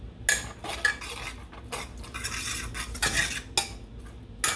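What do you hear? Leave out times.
Cooking utensil scraping and clicking against a nonstick pan as diced onion and celery are stirred.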